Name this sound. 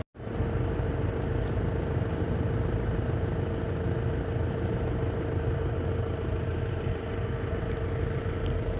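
bus engine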